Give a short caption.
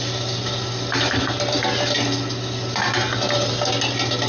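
Eggs being stirred in a stainless steel pot of water: the utensil knocks and scrapes against the pot and the eggs clink together.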